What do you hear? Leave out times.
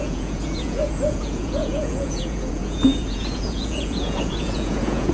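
Small birds chirping and twittering, many short calls scattered throughout over a steady background hiss.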